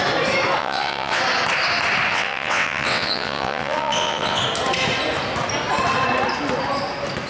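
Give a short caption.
Basketball gym ambience in a large echoing hall: many players' voices talking and calling over each other, with basketballs bouncing on the hardwood court throughout. A couple of short high-pitched tones cut through.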